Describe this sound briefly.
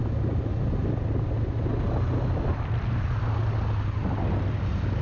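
Wind rumbling and buffeting on the microphone of a moving sport motorcycle, with the bike's engine running steadily underneath.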